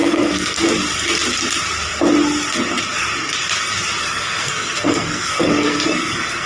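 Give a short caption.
Chopped ginger sizzling in hot oil in a metal kadhai, the sizzle easing off gradually.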